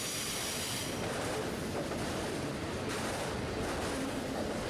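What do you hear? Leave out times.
Freight train of autorack cars rolling past: a steady, loud rumble of steel wheels on the rails.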